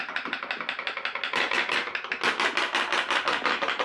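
Homemade pop-pop steam boat running hard on a firelighter block: its aluminium-can boiler makes a rapid, even ticking, about ten pops a second, as the heated water pulses out through its tubes.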